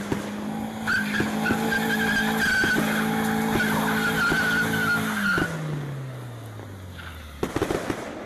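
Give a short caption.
Compact SUV's engine revved hard and held high while its wheels spin on concrete slabs, with a high tyre squeal through the loudest middle stretch as the tyres smoke.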